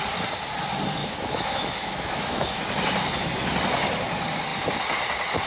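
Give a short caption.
Container wagons of a freight train passing close at speed: a steady rumble of steel wheels on the rails with repeated clattering knocks and a steady ringing squeal from the wheels.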